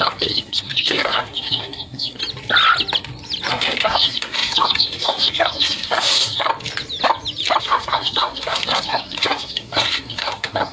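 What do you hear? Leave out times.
Puppies eating rice from a metal basin, making many quick clicks and clatters as they chew and knock against the pan, while a hen clucks and chirps beside them.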